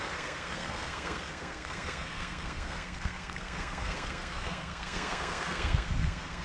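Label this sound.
waves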